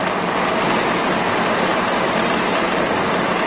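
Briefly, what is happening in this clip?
TM807A cylinder boring and honing machine running with a steady mechanical whir and rattle.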